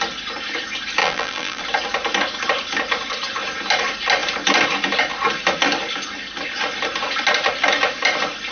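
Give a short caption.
Engine coolant running steadily out of a radiator through the disconnected bottom radiator hose as the cooling system drains. Scattered small clicks and clinks of a screwdriver working the top radiator hose clamp are heard over it.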